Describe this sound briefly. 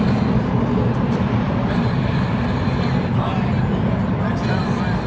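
The V8 engines of a pack of NASCAR Cup Series stock cars running as the field goes around the track, a loud, steady drone.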